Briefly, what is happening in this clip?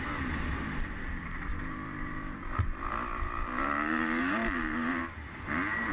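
Kawasaki KX250 motocross bike engine heard from onboard, revving up and down repeatedly as it is ridden hard around a dirt track.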